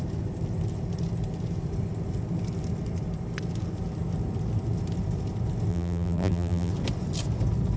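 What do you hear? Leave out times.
Car engine and road rumble heard from inside the cabin as the car drives on a snow-covered road.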